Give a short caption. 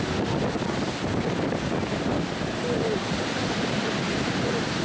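Water pouring over a low river weir and churning in the white-water pool below, a steady rushing sound.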